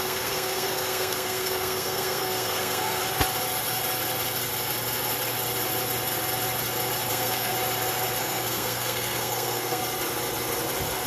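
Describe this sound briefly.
Rockwell Beaver (Delta 28-540) 16-inch band saw running steadily without cutting, its motor, open belt and pulleys humming and whirring. The blade runs on freshly fitted polyurethane wheel tires and the saw runs well on them.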